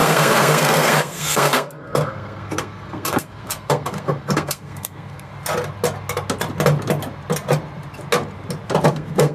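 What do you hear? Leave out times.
Pneumatic reciprocating air saw cutting through the sheet-metal floor pan of a 1964 Ford F100, with the thin panel rattling and vibrating. The saw runs in short bursts and stutters.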